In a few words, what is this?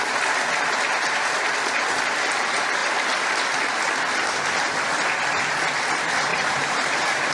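applause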